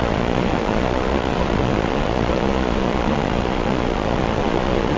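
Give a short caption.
Flowing river water making a steady, even rushing sound.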